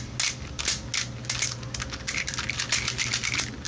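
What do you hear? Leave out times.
Rubik's Groove Domino 3x3x2 puzzle being turned quickly by hand, its freshly lubricated plastic layers clicking and clacking in rapid, irregular snaps.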